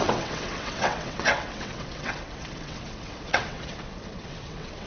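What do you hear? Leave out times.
Chapagetti noodles and black-bean sauce sizzling in a nonstick frying pan while wooden chopsticks stir and toss them, with frequent sharp clacks of the chopsticks against the pan.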